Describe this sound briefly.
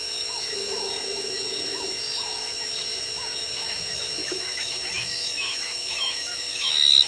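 Wild birds calling in the bush.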